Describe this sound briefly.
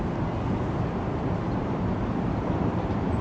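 Steady outdoor city rumble of distant traffic and rail noise, with a few faint, brief high-pitched squeaks.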